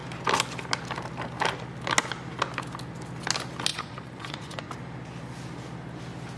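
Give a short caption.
Resealable pouch of turkey sausage crumbles crinkling and rustling as it is shaken out over a bowl.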